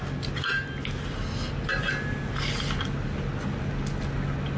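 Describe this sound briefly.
Fingers mixing rice in a stainless steel plate: scattered clinks and taps on the metal, a few with a brief ring.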